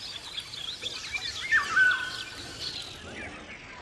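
Several songbirds singing and chirping together, with overlapping calls and a loud, clear whistled phrase about two seconds in.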